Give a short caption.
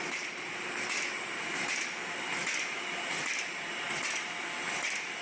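Folder-gluer running steadily.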